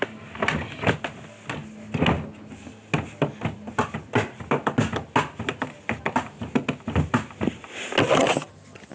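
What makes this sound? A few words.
handling noise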